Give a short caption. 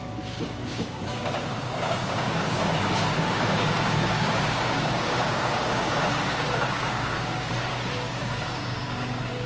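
Kintetsu electric train passing close by.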